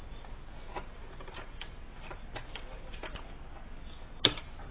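Wire strippers working on an electrical cord, stripping back its insulation: a run of small, irregular clicks and snips, the loudest about four and a half seconds in.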